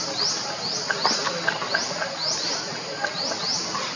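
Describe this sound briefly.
Outdoor animal chirping.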